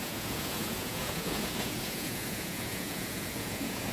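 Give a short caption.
Loud, steady rushing of a large waterfall with a heavy flow of water.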